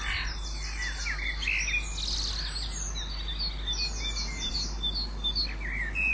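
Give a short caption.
Dawn chorus of British garden birds: several birds singing at once, with rapid trills and repeated high notes, over a steady low hum.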